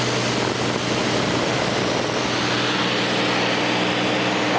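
Cabin noise of a Cessna 210 in flight: the piston engine and propeller drone steadily, with a constant rush of air over it.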